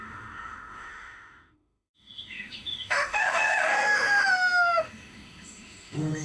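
A rooster crowing once, a single long cock-a-doodle-doo that falls in pitch at its end, about three seconds in, after a brief silence.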